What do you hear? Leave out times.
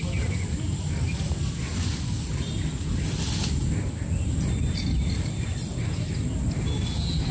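Open-field ambience: a steady high insect drone, a constant low rumble, and a few faint bird chirps.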